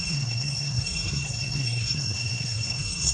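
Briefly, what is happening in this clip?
Insects calling steadily, one unbroken high-pitched whine, over a low steady rumble.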